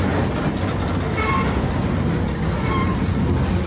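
Steady low rumble of a vehicle running, with a few faint short tones on top.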